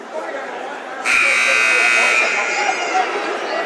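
Gymnasium scoreboard horn sounding once for about a second and a half over crowd murmur, signalling the end of a timeout.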